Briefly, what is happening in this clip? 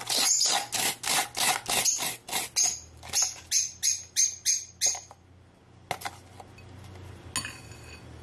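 Metal spoon scraping and scooping sofrito out of a plastic container into a ceramic bowl, in quick repeated strokes.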